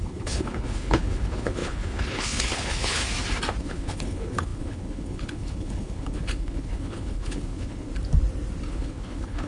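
Small carving knife cutting into a cherry-wood printing block, scoring both sides of the drawn lines: scattered faint ticks and light scratches of the blade in the wood, with a longer scraping cut about two and a half seconds in.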